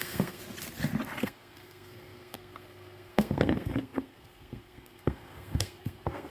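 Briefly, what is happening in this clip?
Cardboard box and plastic strapping being handled and cut with a knife and scissors: irregular scrapes, rustles and sharp clicks.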